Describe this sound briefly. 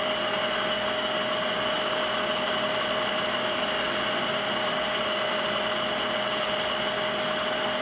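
Traub TNS-26-DGY CNC turning center running under power, a steady machine hum with a constant whine that does not change.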